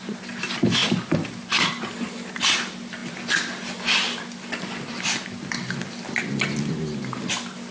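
A Norwegian Elkhound and a golden retriever play-wrestling: a string of short, sharp breathy huffs and mouth noises about once a second, with a low growl about six and a half seconds in.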